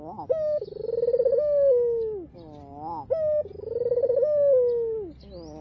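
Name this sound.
dove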